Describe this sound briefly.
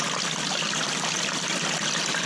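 Pond water pouring and trickling steadily through a leak in a beaver dam.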